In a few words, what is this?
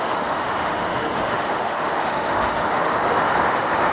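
zip line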